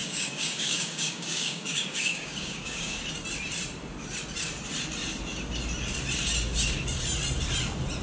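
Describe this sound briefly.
A flock of parrots squawking and screeching, many shrill calls overlapping into a dense chatter, over low background noise.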